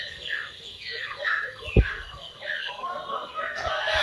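A flock of chickens clucking, with many short calls overlapping one another, and a single dull thump about two seconds in.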